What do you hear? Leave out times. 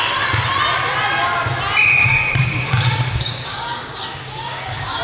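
Netball match ambience in a large indoor sports hall: faint overlapping voices of players and spectators, with the ball and the players' feet on the wooden court floor.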